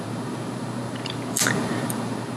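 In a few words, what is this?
mouse click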